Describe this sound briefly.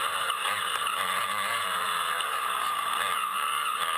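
Dirt bike engines running at high revs, the pitch wavering up and down continuously with the throttle.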